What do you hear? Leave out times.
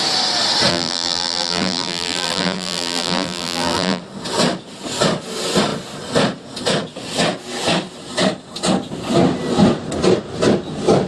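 GWR 2251 Class 0-6-0 steam locomotive starting away with a train: a steady hiss of steam.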